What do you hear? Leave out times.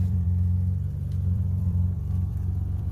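1990 BMW 325i's inline-six cold-started: the starter cranks briefly.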